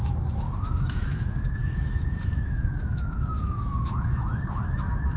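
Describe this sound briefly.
An emergency vehicle's siren wailing, its pitch rising and falling slowly.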